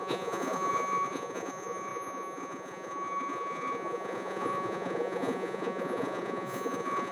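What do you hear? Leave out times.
Passenger train heard from inside the car.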